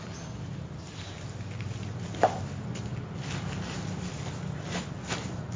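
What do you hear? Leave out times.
Soft scattered rustles and crackles of potting soil being pressed by hand around a cutting in a plastic polybag.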